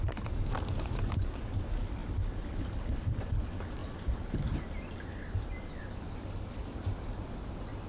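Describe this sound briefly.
Steady rush of running creek water.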